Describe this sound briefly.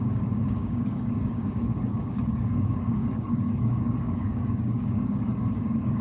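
Steady low rumble and hum of a ship's engine and machinery, heard on the bridge while underway, with a faint high steady tone above it.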